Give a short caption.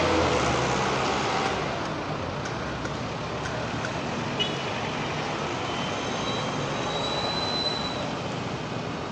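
City street traffic at an intersection.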